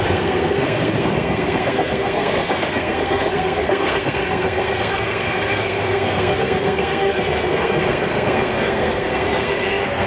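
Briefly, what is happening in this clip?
BNSF grain train of covered hopper cars rolling past: a continuous rumble and rattle of steel wheels on rail with clicking wheels, over a steady hum.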